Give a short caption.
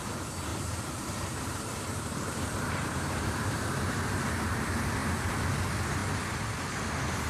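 Freight train of tank cars rolling steadily past, its wheels rumbling and clattering on the rail.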